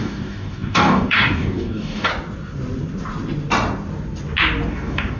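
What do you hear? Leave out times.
A few sharp knocks and clicks over a steady room background.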